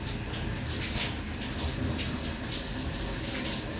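Overhead shower running, its water spattering unevenly onto a wet dog and the tiles of a small shower stall.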